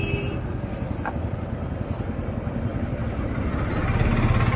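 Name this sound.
gas burner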